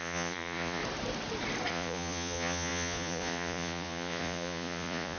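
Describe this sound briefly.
Spinning reel being cranked to retrieve a lure, its gears whirring with fast, fine ticking that comes and goes as the handle turns.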